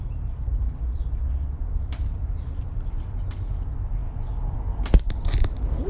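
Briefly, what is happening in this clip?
Outdoor ambience.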